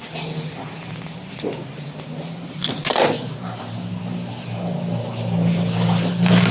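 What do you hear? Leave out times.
Crystal beads clinking against a glass bowl and a mirror as they are picked up and set one by one around the mirror's rim.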